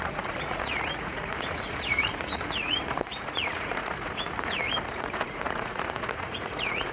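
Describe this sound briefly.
Steady hiss of rain mixed with water rushing through a fine-mesh fishing net set across a small channel.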